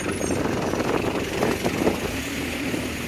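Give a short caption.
Busy street traffic: engines and tyres of cars and a double-decker bus passing close by.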